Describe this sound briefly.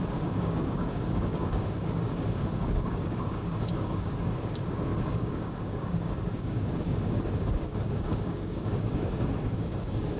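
Extreme wind buffeting the microphone: a steady, dense low rumble.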